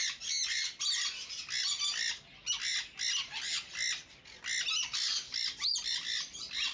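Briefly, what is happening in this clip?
A flock of caged budgerigars and other small parrots calling over one another: a dense, unbroken run of short, high squawks and chirps.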